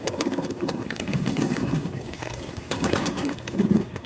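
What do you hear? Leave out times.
Domestic pigeons cooing.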